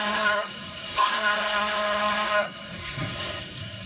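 Horn of Pacific Electric interurban car 418 sounding two long blasts: the first cuts off about half a second in, the second starts about a second in and lasts about a second and a half. After that, the quieter low rumble of the car rolling on the rails.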